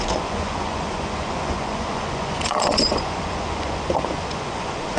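Steel log chain clinking as it is handled and hooked around a log for towing: a few light clinks, then a short burst of rattling about two seconds in, and one more clink near the end.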